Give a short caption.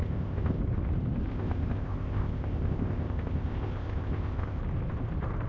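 Steady wind rumble on a camera microphone carried on a downhill mountain bike at speed, mixed with clatter from the bike running over rough trail.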